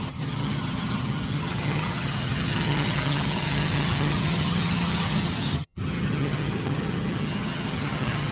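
Street traffic noise: vehicle engines running and passing on a road, a steady low rumble. The sound cuts out for a split second about two-thirds of the way through.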